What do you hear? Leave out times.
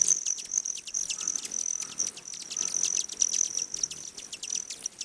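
A crowd of hummingbirds at a feeder: rapid sharp chips and twitters over a constant, high, pulsing trill.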